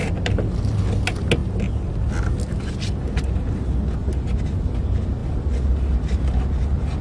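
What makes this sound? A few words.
fuel filter fitting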